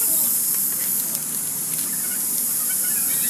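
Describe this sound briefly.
Coconut palm leaflets rustling and clicking as they are woven by hand, over a steady high-pitched insect drone.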